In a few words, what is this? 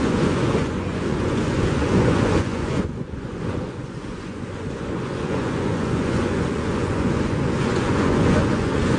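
waterfall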